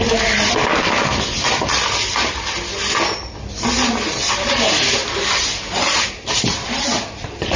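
Soft-bristled broom swishing across a tiled floor in short repeated strokes, sweeping scraps into a plastic dustpan, with the scraps scraping and rattling in the pan.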